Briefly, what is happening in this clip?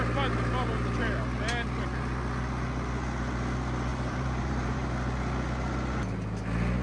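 Old crawler bulldozer's engine running steadily under load as it drives through deep snow, a low, even drone.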